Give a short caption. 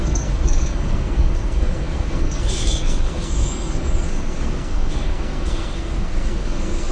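Optare Solo M950 bus heard from inside the saloon while under way: steady diesel engine and road rumble.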